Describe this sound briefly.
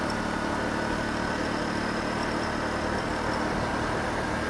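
A 150cc GY6 Chinese scooter's single-cylinder four-stroke engine running steadily while riding at a constant moderate speed, with wind and road noise. The engine is new and still in its break-in period.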